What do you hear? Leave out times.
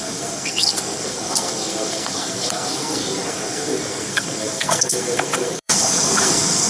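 Outdoor ambience with scattered short, high-pitched animal chirps and squeaks, some rising in pitch, and a few sharp clicks.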